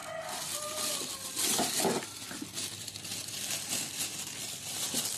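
Plastic gift wrapping crinkling and rustling as a child's hands pull and tear it open, with a run of small sharp crackles and a louder crackle about one and a half seconds in.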